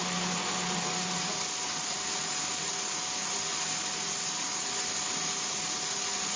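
CNC milling machine's end mill cutting a metal workpiece, heard as a steady hiss with a faint steady tone. A low hum drops away about one and a half seconds in.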